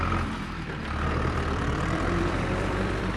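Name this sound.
tractor engine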